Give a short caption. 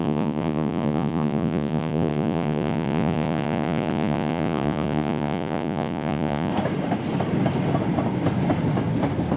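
Steam locomotive working.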